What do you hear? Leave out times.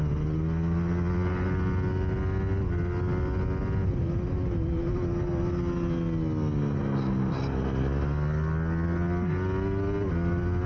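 Yamaha R15 race bike's single-cylinder engine at racing revs, heard from on the bike. Its pitch drops over and over as the rider slows into corners and climbs again on the exits.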